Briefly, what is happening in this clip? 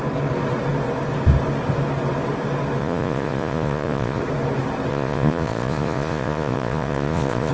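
Steady machine hum with several pitched tones.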